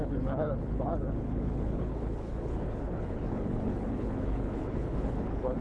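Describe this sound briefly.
Harley-Davidson Fat Bob's Milwaukee-Eight 107 V-twin running steadily at highway cruising speed, with wind noise on the microphone.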